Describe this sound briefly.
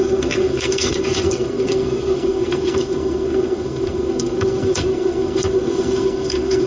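Sharp plastic clicks and knocks as a laptop motherboard is handled and seated into its plastic base chassis, a dozen or so taps scattered through.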